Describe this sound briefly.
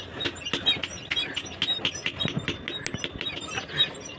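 Small hand hammer tapping on a khurpi (garden trowel) blade of leaf-spring steel on a steel post anvil while its wooden handle is fitted.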